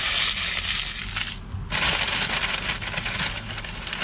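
Paper burger wrapper being crumpled and scrunched in the hands, a dense crackling in two stretches with a short break just before two seconds in.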